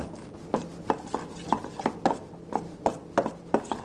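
Metal spoon stirring melting white chocolate in a stainless steel bowl, clicking lightly against the bowl's sides a few times a second.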